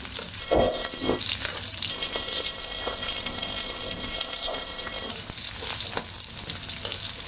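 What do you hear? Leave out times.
Sliced onion and garlic sizzling in hot oil in a wok, with a spatula scraping and clinking against the pan now and then.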